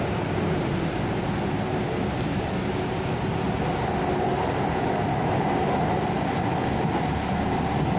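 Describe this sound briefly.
Steady running noise of a Hyderabad Metro train, heard from inside the carriage as it travels along the track.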